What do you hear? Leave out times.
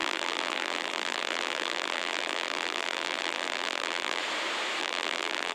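A steady, even hiss that does not change, with no distinct events in it.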